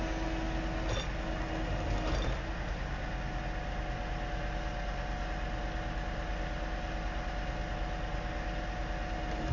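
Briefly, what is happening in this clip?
Scania timber truck's engine and hydraulics running steadily to power its truck-mounted log crane.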